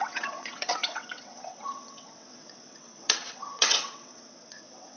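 A steel spoon stirring spices into water in a pressure cooker: light sloshing and small knocks against the pot. About three and four seconds in come two louder clinks of steel on steel.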